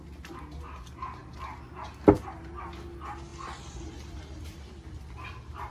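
Dog barking and yipping repeatedly in short calls, with one sharp knock a little over two seconds in.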